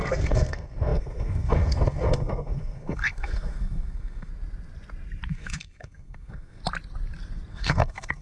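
Seawater sloshing and splashing around a camera held at the waterline, with a heavy low rumble and many short splashes; it eases off briefly a little after the middle.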